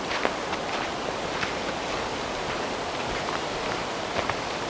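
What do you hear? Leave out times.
Footsteps of a person walking through forest undergrowth.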